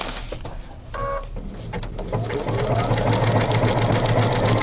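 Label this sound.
sewing machine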